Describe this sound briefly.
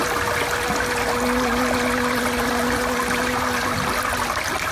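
A steady rushing like running water.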